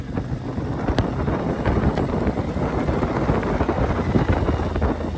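CFMOTO 450MT motorcycle's parallel-twin engine running while riding an off-road track, with wind buffeting the microphone and scattered knocks and rattles.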